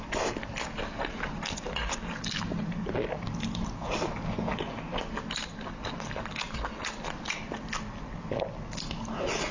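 Close-miked mouth sounds of someone chewing and biting into pan-fried dumplings: a continuous run of short, wet clicks and small crunches.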